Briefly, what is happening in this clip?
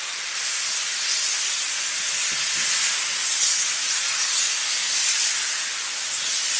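Norfolk & Western J-class 4-8-4 No. 611 steam locomotive working a passenger train. It gives a steady steam hiss, and its exhaust beats grow louder and more distinct as it approaches.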